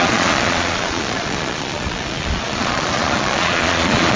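Small sea waves breaking and washing onto the shore, the wash swelling at the start and again near the end.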